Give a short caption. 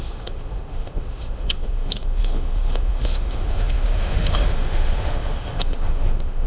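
Close-miked biting and chewing of a crisp-shelled ice cream bar: the hard coating cracks and crunches in many small crackles, with chewing in between.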